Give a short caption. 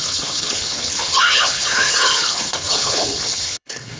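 Chicken pieces sizzling in hot oil in an aluminium pot, stirred with a metal ladle, with a steady high hiss.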